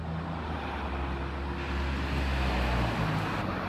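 Low, steady rumble of a vehicle engine running nearby, a little louder in the middle and easing off near the end.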